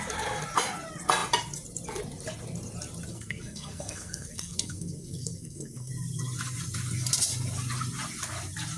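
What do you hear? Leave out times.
Tap water running into a stainless steel sink while metal pots, a pan and spoons are rinsed, with frequent clatters and knocks of the dishware against the sink and each other.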